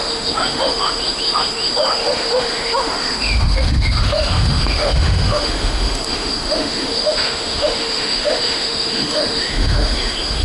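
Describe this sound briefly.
Rural outdoor ambience: many small birds chirping and calling over a steady, high, pulsing insect trill.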